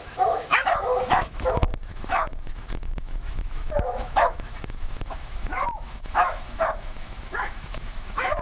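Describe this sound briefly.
Dogs barking in play: long runs of rapid, high-pitched barks.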